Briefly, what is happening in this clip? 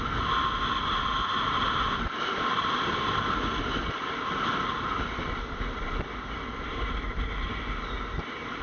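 Wind rumbling on the microphone of a kitesurfer's action camera during a ride.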